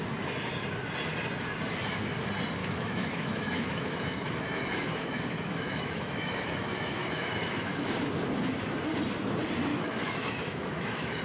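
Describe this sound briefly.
Container wagons of a long freight train rolling past at speed: a steady rush of steel wheels on rail with a rhythmic clatter over the rail joints.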